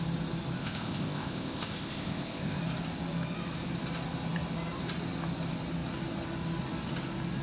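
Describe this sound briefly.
Supermarket ambience.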